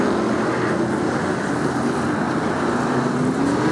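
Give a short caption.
A pack of BriSCA F1 stock cars racing close together, their V8 engines running loud and unbroken, the pitch wavering up and down as the cars ease off and accelerate through the bends.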